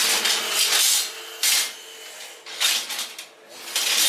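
Flat steel knife blanks scraping and clinking against each other as they are sorted by hand in a stack, in several short bursts.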